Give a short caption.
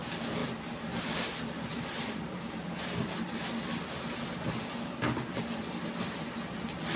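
Plastic bags rustling and crinkling as wrapped packages are unwrapped by hand, with a couple of sharp scissor snips.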